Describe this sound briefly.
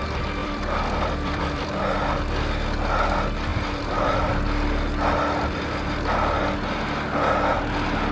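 Steady road and wind noise from a moving road bicycle.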